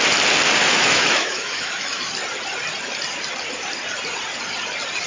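Heavy rain falling on garden plants, wet soil and a glazed water jar: a steady hiss. It drops out for a moment just after the start, comes back louder for about a second and a half, then settles to an even level.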